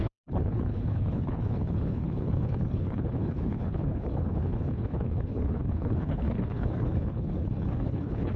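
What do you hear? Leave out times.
Harley-Davidson V-twin motorcycle engine running at road speed, mixed with heavy wind noise on the microphone.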